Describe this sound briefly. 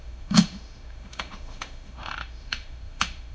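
Hand screwdriver tightening the clamp screw of an iron sight on a rifle's picatinny rail: about ten light, irregularly spaced metal clicks.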